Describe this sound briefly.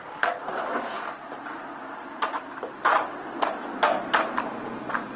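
Skateboard on concrete: urethane wheels rolling with a rough rumble, broken by many sharp clacks of the wooden deck and tail striking the ground as flat-ground tricks are tried.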